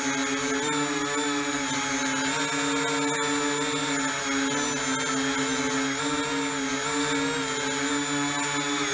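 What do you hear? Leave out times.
Electric motors and propellers of an E-flite Convergence VTOL model aircraft running, heard close up from on board: a steady, loud buzzing whine that wavers slightly in pitch as the throttle shifts.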